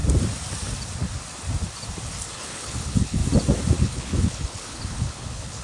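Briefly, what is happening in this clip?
Soft low thumps and rustles of footsteps through lawn grass, coming in irregular clusters.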